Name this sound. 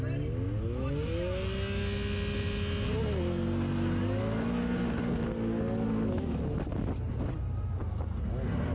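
UTV engine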